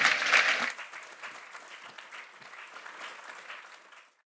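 Audience applauding, loudest in the first second and then settling lower before cutting off suddenly near the end.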